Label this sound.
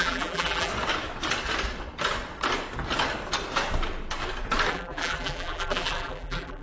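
chairs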